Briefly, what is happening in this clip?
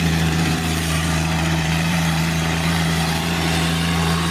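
Diesel tractor engines running at a steady pitch, pulling against each other in a tractor tug-of-war.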